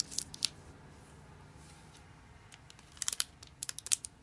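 Plastic candy wrapper crinkling in a few short bursts of crackles, just after the start and again about three seconds in, over quiet room tone.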